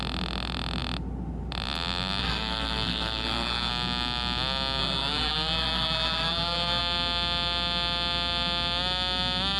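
Breadboard transistor-and-capacitor oscillator sounding a buzzy, dirty sawtooth tone. Its pitch climbs in small steps as the potentiometer is turned, from about one and a half seconds in until the last few seconds, when it holds steady.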